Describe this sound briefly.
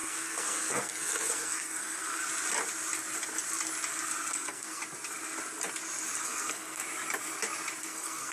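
Robot vacuum cleaner running, a steady motor whir with a high whine, broken by frequent short clicks and knocks.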